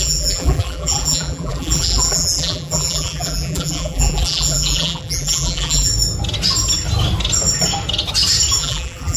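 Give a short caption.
Finches at the nest chirping: many short, high-pitched chirps and tweets repeated irregularly and without a break, over a steady low hum.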